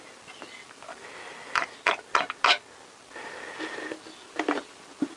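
Plastic squeeze bottle crackling in the hand as it is squeezed and released to suck brake fluid up a clear tube out of a motorcycle brake master cylinder reservoir: a few sharp clicks about one and a half seconds in, then a short sucking hiss of air and fluid drawn through the tube.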